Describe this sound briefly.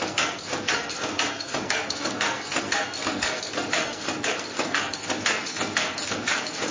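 Wire straightening and cutting machine running.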